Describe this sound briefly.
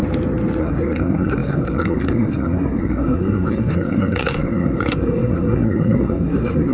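A cat crunching and chewing dry kibble, with a few sharper clicks standing out, over a steady low hum.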